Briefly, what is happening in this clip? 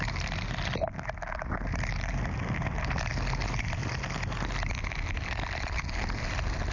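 Loud wind and driving rain on a jet ski's bow camera as the jet ski runs through choppy water, with a steady low rumble under the noise.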